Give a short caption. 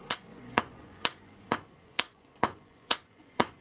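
Hand hammer striking red-hot steel bar on a steel anvil block.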